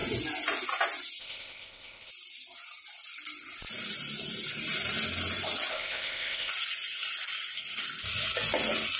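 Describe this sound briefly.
Onions, garlic and ground meat frying in an aluminium pot, stirred with a metal spatula that scrapes and clinks against the pot.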